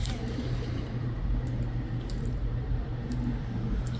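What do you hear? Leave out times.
Scattered sharp metal clicks and snips from podiatry instruments, such as nail nippers, working on a toenail.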